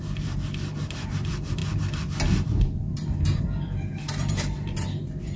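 Long kitchen knife sawing back and forth through a sponge cake, a faint, soft rasping of the blade in repeated strokes as the cake is split into layers.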